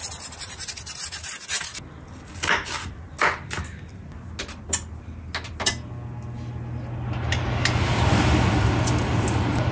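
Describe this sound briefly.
Kitchen knife slicing a white onion on a bamboo cutting board: a run of light clicks and taps.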